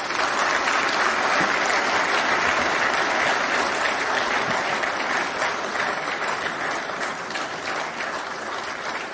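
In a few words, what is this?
applause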